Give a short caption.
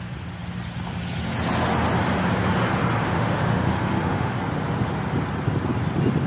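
Road traffic: a motor vehicle passing close.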